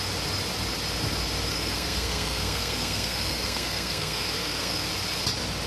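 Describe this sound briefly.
Valve seat boring machine working on a cylinder head's valve seat.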